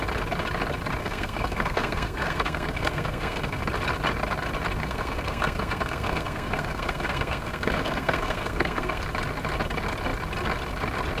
Soundscapes > Nature
The sound of the rain on the window positioned on the roof of the house